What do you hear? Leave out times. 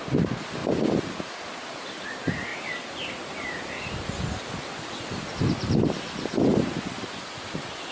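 Leaves and grass rustling in irregular bursts.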